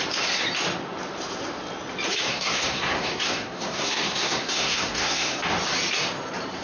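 Wooden jacquard handloom clattering as a weaver works it, in groups of sharp knocks every second or two.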